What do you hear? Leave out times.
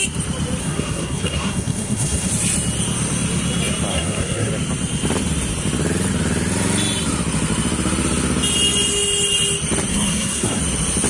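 Kawasaki Ninja 650R's parallel-twin engine idling with steady, even firing pulses, rising and falling in pitch briefly a couple of times.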